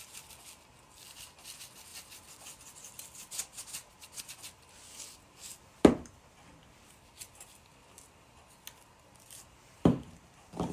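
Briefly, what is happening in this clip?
Spice shaker being shaken over raw steaks on a metal broiler pan.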